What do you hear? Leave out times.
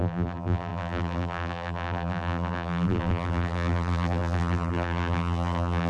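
Class 44 three-cylinder 2-10-0 heavy freight steam locomotive working past with a freight train.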